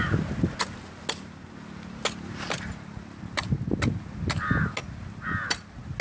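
Machete chopping into a tender green coconut: sharp knocks, about ten of them at an irregular pace, as the blade hacks the husk and shell open.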